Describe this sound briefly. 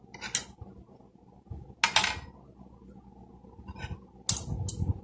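Spoon and fork clinking and scraping against a plate of rice: several short sharp clinks.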